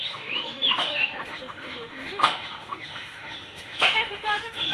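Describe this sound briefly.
Birds calling outdoors.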